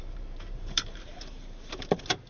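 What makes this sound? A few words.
car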